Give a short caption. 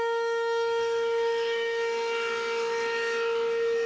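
ACA P-15 Penetrator rotating electromechanical warning siren sounding its steady alert tone, swelling and fading as the horn turns.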